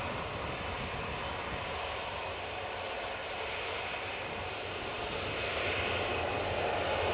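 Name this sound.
jet airliner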